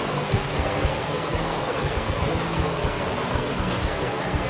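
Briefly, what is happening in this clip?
Steady rush of falling and flowing water from a small waterfall and its creek.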